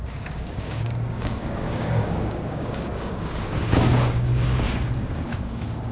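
Plastic shopping bag rustling and crinkling as an item is pushed into it, loudest about three and a half seconds in, over a steady low hum.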